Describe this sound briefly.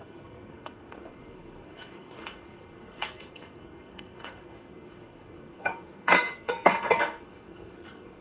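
Kitchenware being handled on a countertop.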